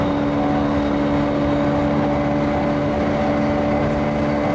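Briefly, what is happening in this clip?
JR East E235 series train with Mitsubishi SiC-VVVF inverter running at speed between stations, heard from inside the car: a steady rumble of wheels on rail with steady electric motor tones.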